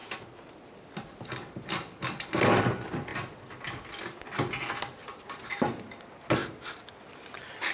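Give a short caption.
Plastic fuel pump module being pressed and worked down by hand into the fuel tank's opening: scattered clicks, scrapes and knocks of plastic against the tank.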